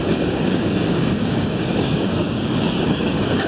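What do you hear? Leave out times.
CSX freight train's cars rolling past close by: a steady rumble of steel wheels on the rails.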